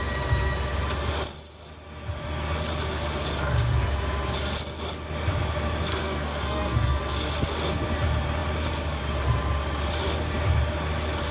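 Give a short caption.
Button turning tool on a Haas SL10 CNC lathe squealing in a high pitch as it rough-cuts the spinning workpiece. The squeal opens as a few short chirps.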